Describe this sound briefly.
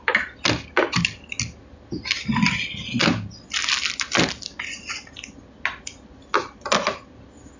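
Plastic packaging crinkling and rustling, with irregular clicks and light knocks as the parts of a solar floodlight kit are unwrapped and handled on a wooden table.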